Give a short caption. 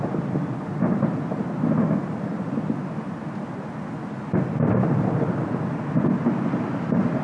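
Distant fireworks salute: shells bursting as a series of dull booms, about ten in all, some in quick pairs.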